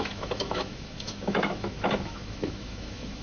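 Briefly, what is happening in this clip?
Irregular metallic clicks and clanks of railway points being worked by hand at the lever and switch blades.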